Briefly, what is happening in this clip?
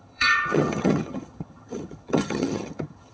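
Pop-up hub-style ice shack being collapsed.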